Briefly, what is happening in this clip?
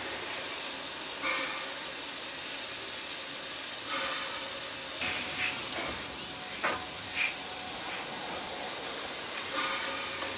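Steady hiss of steam from a standing steam locomotive.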